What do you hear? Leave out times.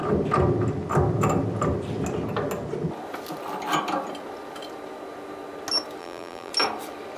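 Small metal clicks and knocks as a machine vise and brass workpiece are shifted into place on a small milling machine's table.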